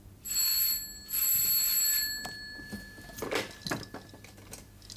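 Desk telephone ringing: two rings in quick succession, followed by a couple of short knocks.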